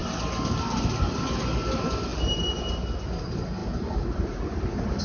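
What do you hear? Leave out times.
Subway train running.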